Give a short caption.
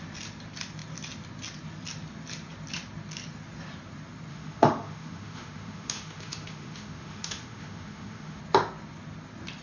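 Hand-turned spice mill grinding: a run of quick, dry clicks as the mill is twisted.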